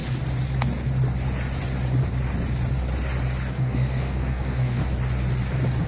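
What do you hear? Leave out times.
Outboard motor of an inflatable boat running at a steady low speed, with wind buffeting the microphone and water noise.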